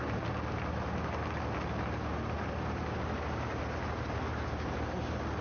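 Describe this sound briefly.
Heavy-haulage truck and its multi-axle low-loader trailer rolling slowly past: a steady, low diesel drone with tyre and road noise, holding an even pitch throughout.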